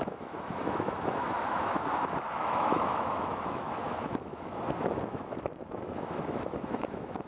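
Ride noise inside a moving city bus: steady engine and road noise with scattered rattles and knocks, swelling a little about three seconds in.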